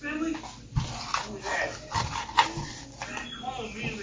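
Light clicks and knocks of a baking powder tub being picked up and handled over a mixing bowl, with a sharp click about a second in, under faint speech.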